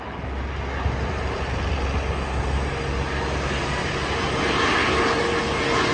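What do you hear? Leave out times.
Jet engines of a China Eastern Airbus A330 on final approach with its landing gear down.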